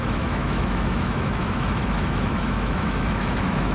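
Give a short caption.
Self-unloading forage wagon's beaters and conveyor discharging chopped oats and peas onto a silage bagger's feed table, with the machinery and a tractor engine running steadily.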